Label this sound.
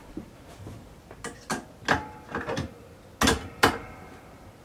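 handling clicks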